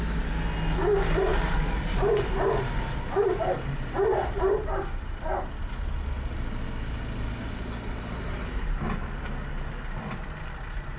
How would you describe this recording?
tractor (pneumatic pump) and dogs, walkie talkie and more. Recorded with binaural DPA mics and Edirol R-44